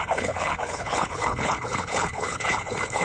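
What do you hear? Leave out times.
Hard hand-held grinding stone rubbed back and forth over sand on a flat grinding stone, a steady rhythm of gritty scraping strokes, grinding mine tailings down to mud to free fine gold locked in the sulfides.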